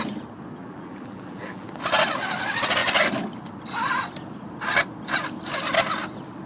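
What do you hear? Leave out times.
Electric motor and geared drivetrain of a Traxxas Summit RC rock crawler whining as it climbs rocks in low gear. The whine wavers in pitch and starts and stops in many short throttle bursts.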